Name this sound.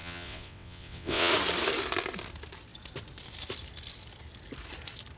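Lego bricks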